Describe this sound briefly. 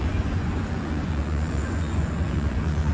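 Steady low rumble of road traffic and car engines.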